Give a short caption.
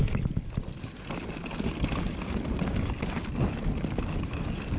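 Mountain bike riding fast down a dirt forest trail: wind rushing over the camera microphone and tyres rumbling on the ground, with frequent sharp knocks and rattles from bumps.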